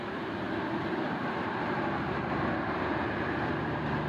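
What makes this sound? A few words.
passenger train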